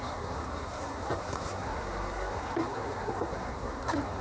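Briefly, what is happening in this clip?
Honey bees buzzing around a hive in a steady low hum.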